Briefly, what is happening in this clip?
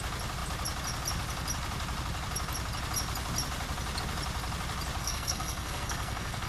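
Rice threshing machine running, driven by a small stationary diesel engine.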